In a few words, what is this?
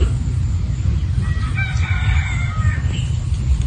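rooster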